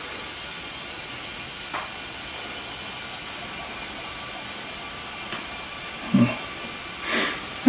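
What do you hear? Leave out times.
A steady high-pitched hiss that does not change, with a few faint taps.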